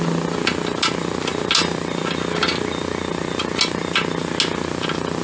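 A handful of short, sharp metallic clicks, the loudest nearly two seconds in, as a bolt is handled and turned in by hand against a lawn mower engine's metal parts. They sound over a steady low hum.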